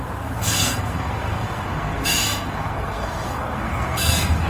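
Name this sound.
breathing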